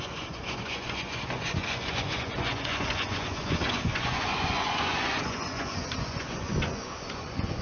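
Narrow-gauge steam train, GWR Vale of Rheidol 2-6-2T No. 8 hauling open carriages, rolling slowly past with a steady rumble and a few sharp wheel knocks. A hiss rises in the middle and cuts off suddenly.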